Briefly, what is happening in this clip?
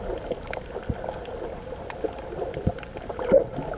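Muffled underwater water noise picked up by a camera held below the surface, a low wash with scattered small clicks.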